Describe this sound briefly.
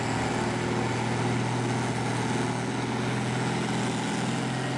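International 1256 Turbo tractor's six-cylinder turbo-diesel engine running hard and steady under load as it pulls a weight-transfer sled.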